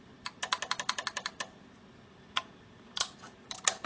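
Clicks from an AR-15 rifle being handled: a quick run of about a dozen light clicks starting about half a second in, then a few single clicks near the end.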